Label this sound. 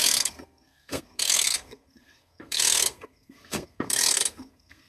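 ratchet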